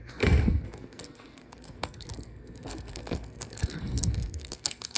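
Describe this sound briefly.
Plastic shrink wrap being torn and crinkled off a DVD case, with occasional knocks from handling the case.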